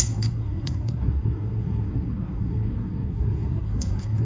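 Steady low background hum, with a few faint metallic clicks from steel butterfly-handle scissors being handled, several just after the start and one more about four seconds in.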